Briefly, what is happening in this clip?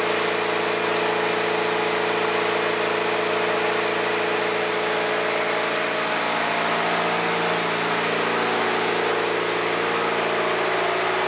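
Soybean oil mill machinery running under load: twin screw oil expellers pressing soybeans, with the cake screw conveyor turning.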